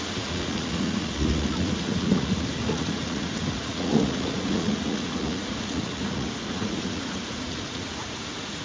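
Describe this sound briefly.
Steady rain falling, with thunder rumbling through it in several rolls.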